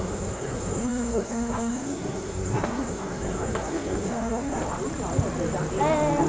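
Indistinct voices of people talking, with a louder stretch near the end, over a steady thin high-pitched whine.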